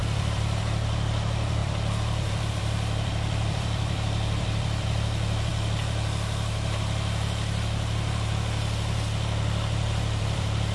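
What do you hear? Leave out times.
Tractor engine running steadily while it drives a hydraulic in-row weeder cutting weeds and soil between grapevines.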